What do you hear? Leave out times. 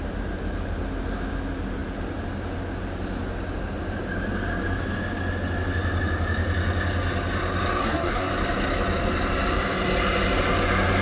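Deep diesel engine drone of harbour craft running steadily and growing louder.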